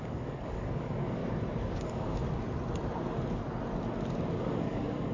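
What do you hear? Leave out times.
Steady road and engine noise from a moving car, heard from inside the cabin, a low even rumble with a few faint ticks.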